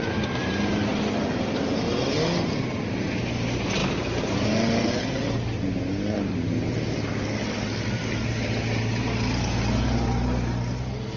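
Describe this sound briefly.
Engines of several vintage open-top jeeps revving up and down one after another while driving through a shallow river crossing, with water splashing around the wheels.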